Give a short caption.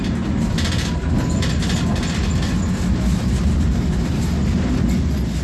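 Tatra T4D tram running along the track, heard from inside the car: a steady low rumble of wheels and running gear, with a few short bursts of rattling noise.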